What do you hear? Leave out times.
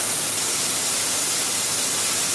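Plastic recycling and pelletizing line running: a loud, steady machine hiss and hum of the vibrating feeder, motors and blower.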